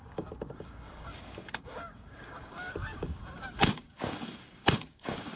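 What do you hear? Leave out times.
A flock of geese honking, the calls growing louder as the birds flush.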